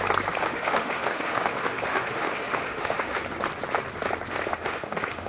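An audience applauding, many hands clapping at once, easing off slightly toward the end.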